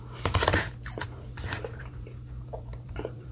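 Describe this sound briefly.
Close-up chewing of a mouthful of rice with vegetables: soft wet mouth clicks.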